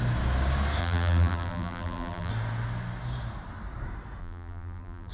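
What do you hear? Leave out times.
A motor vehicle passing close by.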